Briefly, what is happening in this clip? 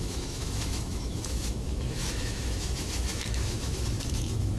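Thin plastic bag crinkling and rustling in irregular bursts as gloved hands handle and unwrap it, over a steady low rumble.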